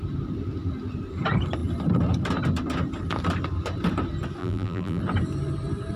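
Car cabin noise in slow traffic: a steady low rumble from the engine and road, with a run of irregular sharp ticks and taps between about one and a half and three and a half seconds in.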